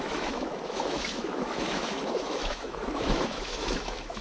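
Creek water sloshing and splashing close by as a steelhead is held and moved in the water for release, with some wind rumble on the microphone.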